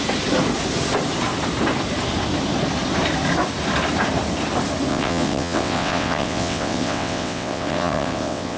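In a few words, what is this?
steam locomotive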